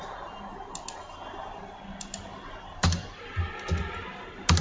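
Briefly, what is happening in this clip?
Computer mouse and keyboard clicks, a dozen or so sharp clicks at irregular spacing.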